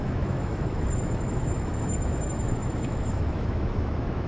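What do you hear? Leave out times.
Steady street noise of city traffic in the rain.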